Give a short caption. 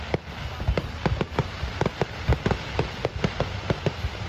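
Aerial fireworks display: many shell bursts and pops in quick succession, overlapping one another, over a steady low rumble.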